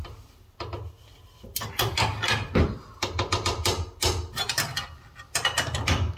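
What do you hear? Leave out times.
A steel wrench working a brass pump union nut tight, in runs of quick metallic clicks and scrapes as the jaws grip, turn and are reset on the fitting.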